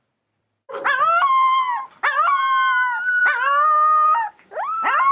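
Three-week-old miniature American shepherd puppy howling: four long, high howls starting about half a second in, each held fairly steady and bending down at the end.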